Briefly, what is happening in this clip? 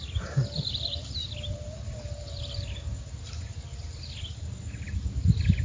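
Outdoor swamp ambience: a steady, high-pitched insect drone with scattered short bird chirps over a low rumble of wind on the microphone.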